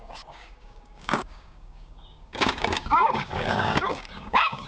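Pet pugs vocalizing in a run of short, noisy calls starting about two and a half seconds in, after a quieter stretch with a couple of clicks.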